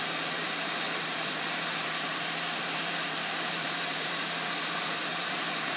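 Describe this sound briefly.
Hot-air rework gun blowing steadily at medium heat over a BGA chip, reflowing its freshly placed solder balls: an even rushing hiss with a steady low hum underneath.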